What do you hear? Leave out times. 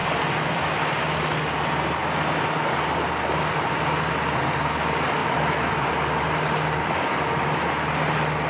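Mercury 60 hp outboard motor running steadily at a constant speed on a small motorboat under way, with water rushing along the hull and wind noise.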